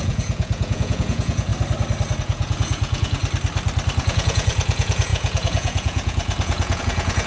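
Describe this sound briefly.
Kinroad XT250GK buggy's 250cc engine idling with a steady, even firing beat.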